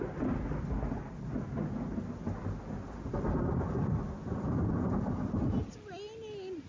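Thunderstorm: heavy rain with rumbling thunder, loud and surging for about six seconds, then the rain carrying on more quietly.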